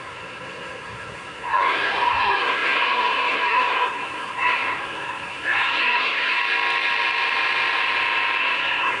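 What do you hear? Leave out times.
A freight train rolling past.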